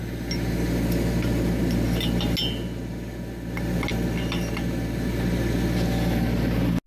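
Kubota U25 mini excavator's diesel engine running steadily at idle, with a few light metal clinks as steel pins are slid through the helical pier drive adapter and shaft.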